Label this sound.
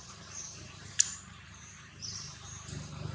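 vehicle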